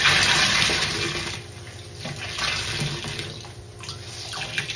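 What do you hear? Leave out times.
Soapy foam sponges squeezed by hand in a sink of sudsy rinse water: water gushes and splashes out of them with a wet squelch.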